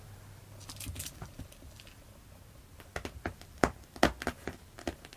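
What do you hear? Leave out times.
A cat's paws and claws batting a small pompom ball about on a woven floor mat: scattered sharp taps and scratchy rustles.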